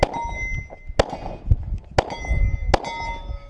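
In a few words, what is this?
gunshots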